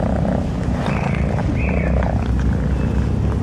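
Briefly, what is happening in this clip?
Domestic cat purring steadily while being stroked.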